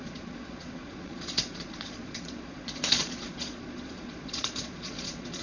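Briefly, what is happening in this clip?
Small clear plastic bags crinkling and rustling.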